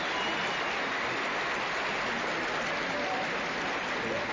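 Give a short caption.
Concert audience applauding, with scattered voices calling out.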